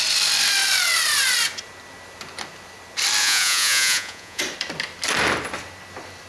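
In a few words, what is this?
electric screwdriver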